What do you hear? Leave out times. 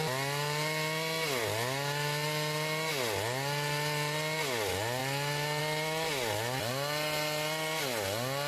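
Two-stroke chainsaw ripping lengthwise through timber at high revs.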